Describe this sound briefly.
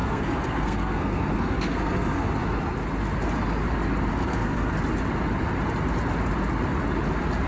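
Steady cabin noise of an Airbus A320neo in cruise flight: a constant deep rush of engine and airflow noise.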